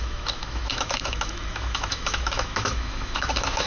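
Computer keyboard being typed on, a quick irregular run of key clicks as a folder name is entered.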